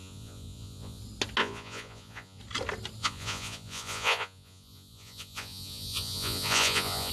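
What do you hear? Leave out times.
Irregular clicks, knocks and scrapes of hands and tools unhooking wiring and hoses from a Chevy 350 V8 in its engine bay.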